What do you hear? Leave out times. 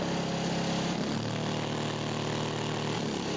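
Competition car-audio system in a Chevrolet Tahoe playing a bass-heavy track at high volume for a Park and Pound SPL measurement.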